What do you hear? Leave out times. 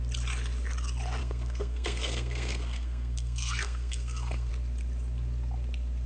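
Close-up crunching and chewing of freezer frost clumps: irregular crisp crunches and crackles.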